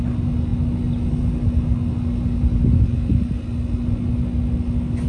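Vehicle engine running steadily: a low rumble with a steady hum.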